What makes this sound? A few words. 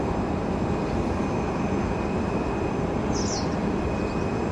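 jet airliner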